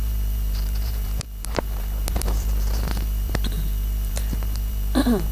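Steady low electrical mains hum with hiss in the recording, broken by a few sharp clicks about one and a half to two and a half seconds in.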